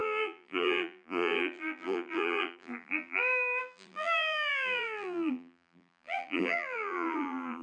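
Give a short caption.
A person laughing in quick repeated bursts.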